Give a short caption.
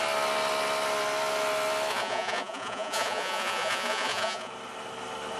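Benchtop jointer running with a steady motor whine, louder in repeated stretches as glued-up pine boards are pushed across the cutterhead, with short dips between passes.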